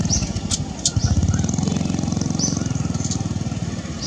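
A steady low engine drone runs under short, high chirps that come about once a second, with a few sharp clicks.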